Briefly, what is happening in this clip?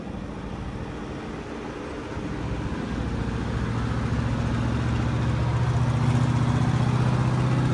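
1965 International CO1600 cab-over truck's engine running as it drives past.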